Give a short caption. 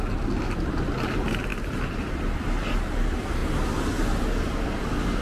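City street traffic.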